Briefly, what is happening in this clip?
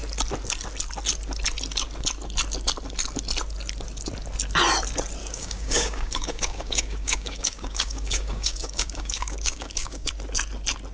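Close-up eating sounds: wet, irregular chewing, biting and tearing of sticky braised meat and tendon pulled from the bone by hand, with a few louder slurping or sucking moments. A steady low hum runs underneath.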